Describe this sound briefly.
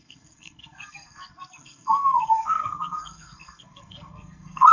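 Zebra dove (perkutut) cooing.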